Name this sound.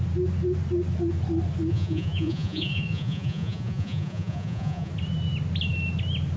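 bird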